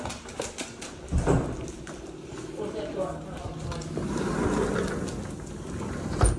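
Dogs and a person moving from a tile floor outside: claws clicking and footsteps, with handling noise and a sharp knock about two-thirds of the way through.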